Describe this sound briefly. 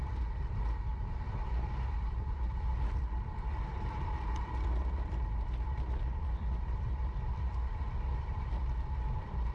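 Riding sound picked up by a bicycle-mounted camera: a loud, steady low rumble of wind and road vibration, with a thin steady whine over it and a few sharp knocks.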